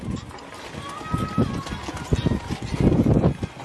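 A show-jumping horse lands from a fence right at the start, then canters on a sand arena, its hoofbeats coming as groups of dull thuds.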